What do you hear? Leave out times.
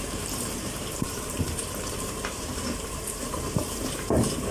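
A plastic spatula scooping creamy pasta from a stainless steel pot.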